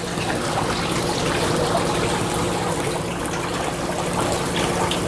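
Ribeye steaks sizzling on a grill grate over hot charcoal, a steady hiss with a few small pops from the fat.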